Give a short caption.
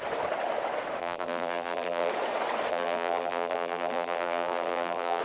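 Shallow rocky stream running steadily over stones, an even rush of water.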